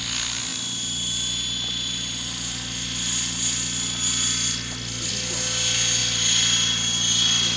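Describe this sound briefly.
Align T-Rex 800 radio-controlled helicopter flying.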